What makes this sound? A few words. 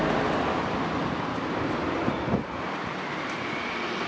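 vehicle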